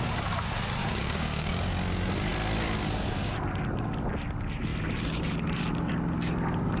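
Motorcycle and farm tractor engines running steadily in a continuous low drone. Scattered short crackles join in during the second half.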